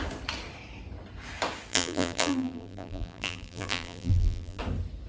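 Felt-tip markers scratching and tapping on paper over hard lap desks, a run of irregular small clicks, with a dull thump about four seconds in.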